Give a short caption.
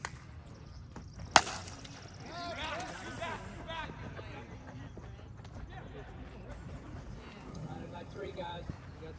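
A single sharp crack of a softball bat hitting a pitched ball.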